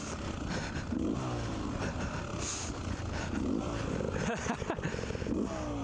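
Beta 300 two-stroke dirt bike engine revving up and falling back several times while riding through slick mud.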